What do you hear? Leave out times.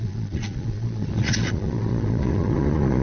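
Light fabric rustling in short strokes, a few times, as hands smooth and pin layered fabric, over a steady low hum.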